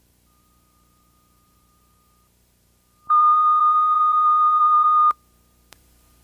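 Line-up reference tone from the videotape's bars-and-tone leader: a single steady beep held for about two seconds, starting and cutting off abruptly. A faint click follows it.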